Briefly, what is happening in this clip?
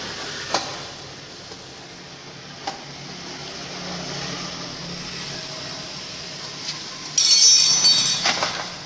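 Metal tools and parts clinking and knocking: a few separate sharp clicks.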